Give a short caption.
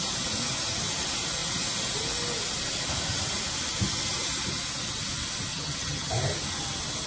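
Steady hiss of steam escaping from the standing narrow-gauge steam locomotive 99 2324-4, with a few short low rumbles over it.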